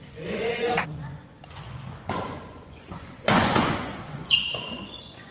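Badminton rackets striking a shuttlecock during a rally: four sharp hits about a second apart, the last two loudest, each echoing in a large hall.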